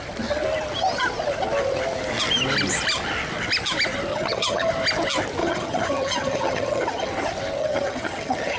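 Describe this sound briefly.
A flock of wintering migrant waterfowl calling.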